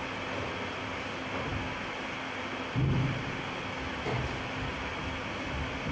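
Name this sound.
background noise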